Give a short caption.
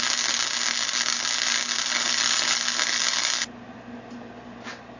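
Clarke 180EN MIG welder's arc crackling and hissing as beads are laid on 3/16" steel plate at varied power and wire-speed settings.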